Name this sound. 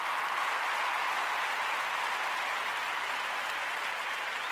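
crowd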